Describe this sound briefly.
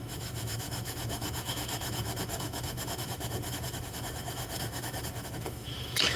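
Caran d'Ache Luminance colored pencil scribbling a swatch onto notebook paper, a soft scratchy rubbing made of many quick, even back-and-forth strokes.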